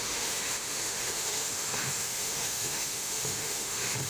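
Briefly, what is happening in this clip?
Minced meat and onions sizzling in oil in a metal pot, a steady hiss, as freshly added ground spices are stirred in with a wooden spoon.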